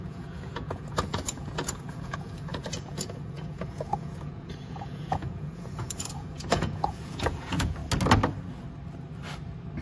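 Metal hand tools clinking and rattling as a longer socket extension is picked out and handled: scattered sharp clicks, with a louder cluster about two-thirds of the way through, over a steady low hum.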